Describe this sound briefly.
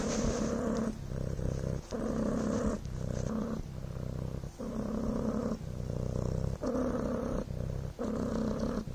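Devon Rex kitten purring steadily, the purr swelling and dipping in an even rhythm with each breath in and out.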